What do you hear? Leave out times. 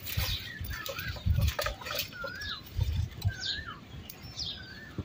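Dry sticks and twigs crackling and rustling as a bundle of firewood is picked up and carried, with small birds chirping around. A longer burst of rustling comes late on.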